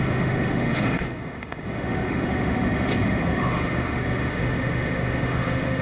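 Car engine and road noise heard from inside the cabin while driving: a steady low hum, briefly quieter just before one and a half seconds in. A single sharp click comes a little over half a second in.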